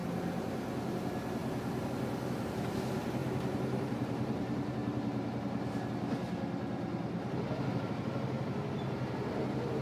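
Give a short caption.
Scania L94 single-deck bus's diesel engine and ZF automatic gearbox heard from inside the saloon while under way, the engine note rising and falling several times as it pulls through the gears, over steady road noise with a few light rattles.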